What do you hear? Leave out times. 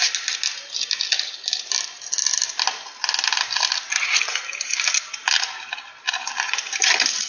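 Small Phillips screwdriver unscrewing the screws of a laptop's bottom panel: a run of scratchy clicks and taps from the driver, screws and case being handled.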